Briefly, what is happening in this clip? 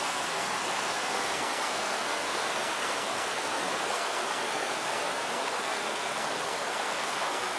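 Shallow mountain brook rushing and splashing over rocks and gravel in small cascades: a steady rush of water that never lets up.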